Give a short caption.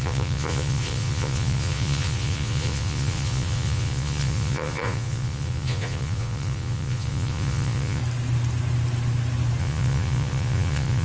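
Garlic sautéing in hot oil in a nonstick frying pan: a steady sizzle, with a spatula stirring and scraping the pan now and then.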